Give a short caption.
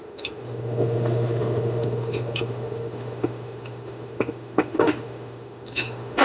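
Small metal hardware and hand tools handled on a wooden workbench: a screwdriver driving screws to fasten a metal handle bracket onto a metal box.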